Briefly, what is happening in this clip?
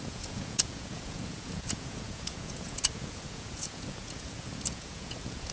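Wood campfire crackling.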